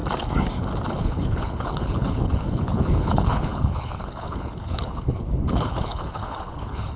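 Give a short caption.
Mountain bike ridden fast down a dirt trail.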